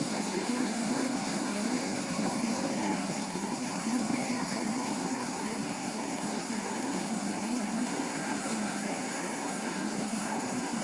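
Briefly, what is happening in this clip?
Heavy diesel machinery running steadily: a CAT excavator working over a dump truck, an even engine noise with no distinct knocks or revs.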